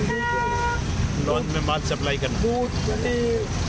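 A vehicle horn sounds once, a steady tone held for under a second near the start, over the continuous rumble of scooter, motorbike and car engines in slow city traffic.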